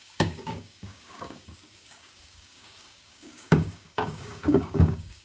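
Plastic jars and bottles being handled and set down on a laminated cabinet shelf: separate clacks and knocks, a few about half a second in and a quicker run of them from about three and a half seconds in.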